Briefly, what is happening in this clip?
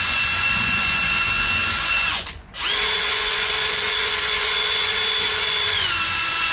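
Cordless drill spinning a cotton swab to clean out a small-engine carburetor.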